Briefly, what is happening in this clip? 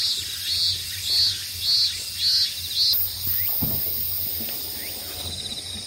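Summer insects: a steady high drone.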